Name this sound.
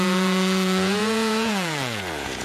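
chainsaw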